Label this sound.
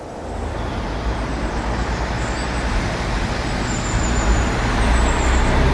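vehicle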